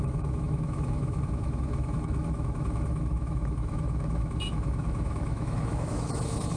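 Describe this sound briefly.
BMW motorcycle engine running at a steady cruising speed, its note holding even pitch throughout, heard from a camera mounted on the bike while riding.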